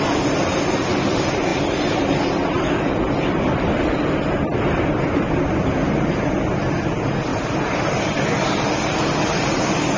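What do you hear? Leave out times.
Steady running noise inside a car of an MTR M-train electric train travelling through a tunnel: a continuous rumble of the train on the track with a steady hum.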